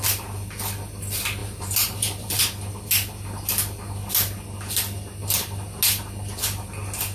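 Hand pepper grinder being twisted to crack peppercorns, its mechanism clicking about three times a second, over a steady low hum.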